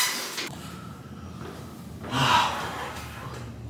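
A man breathing hard after a set of cable rows: two heavy breaths, the second and louder one about two and a half seconds in.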